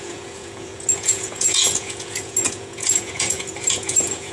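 Light metallic clicks and ticks in small irregular clusters as a steel cup is shaken and knocked against the pan to empty a crumbly mixture into it, over a faint steady hum.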